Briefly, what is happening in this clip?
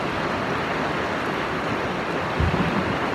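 Steady rushing of river rapids, an even roar of fast water.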